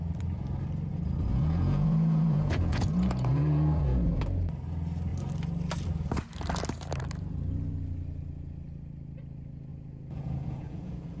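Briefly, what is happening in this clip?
A car's engine running steadily while its tyre rolls over objects on asphalt, crushing them with sharp crackles, snaps and scraping.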